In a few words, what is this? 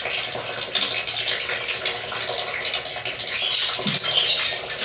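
parrot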